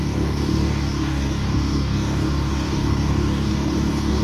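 Small boat outboard motor running at a steady speed while under way, its hum unbroken throughout.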